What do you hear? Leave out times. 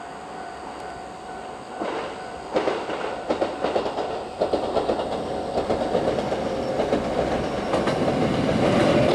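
JR West 221 series six-car electric train approaching and passing, wheels clicking over the rail joints.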